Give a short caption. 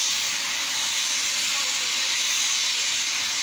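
Military helicopter's turbine engines running on the ground, a loud steady hiss and whine.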